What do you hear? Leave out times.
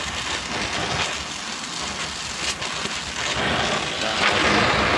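Oxy-acetylene welding torch burning with a steady hiss and crackle as thick steel plate is welded onto a truck frame, with a few sharp clicks along the way.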